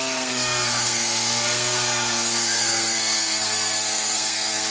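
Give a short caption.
Handheld electric angle grinder running against a caboose's metal roof, grinding the old surface.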